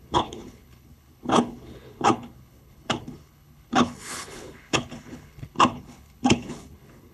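Scissors snipping through lace: about nine separate sharp snips, a little under a second apart, with a brief rustle of the lace about halfway through.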